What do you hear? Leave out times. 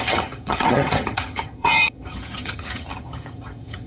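Kitchen handling sounds: crinkling and rustling as a foil yeast sachet is handled and opened.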